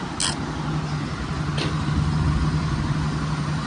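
A steady, low mechanical hum with one held tone, with two brief hissy ticks about half a second and nearly two seconds in.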